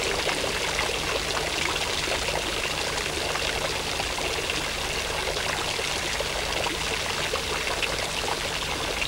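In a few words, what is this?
hiss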